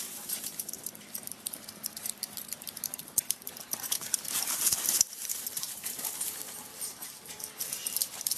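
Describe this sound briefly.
An Afghan hound and a smaller dog running and chasing on packed dirt: quick, irregular patter of paws, with scattered sharp clicks.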